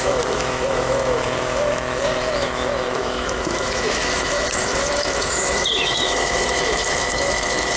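Small solar-powered air pump of a floating pond aerator running with a steady buzz, "a bit like a box of bees", while the air it pumps bubbles out of the hose in the water.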